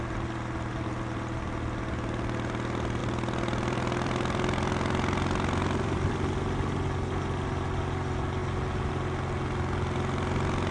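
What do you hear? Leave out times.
Kawasaki W800's air-cooled parallel-twin engine and exhaust, heard from the rider's seat, running steadily at road speed.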